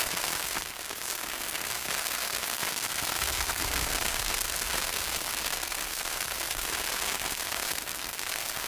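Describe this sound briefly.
Heavy rain falling steadily on a tarp shelter and the wet grass and trees around it.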